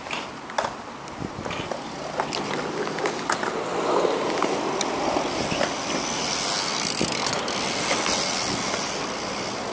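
Irregular clicks and scrapes of aggressive inline skates' wheels and frames on a concrete ledge with metal coping, with a rushing noise swelling in the middle.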